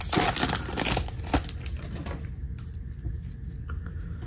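Foil wrapper of a baseball card pack crinkling as it is pulled open, for about two seconds, then only faint handling of the cards.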